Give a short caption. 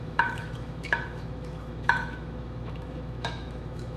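Eating sounds of a person slurping and chewing spicy instant noodles, with scattered clicks and smacks over a steady low hum.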